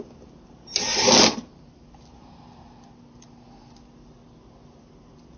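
Milwaukee cordless drill-driver running briefly, under a second, to drive a screw into the mini-split's plastic terminal cover, then a couple of faint clicks.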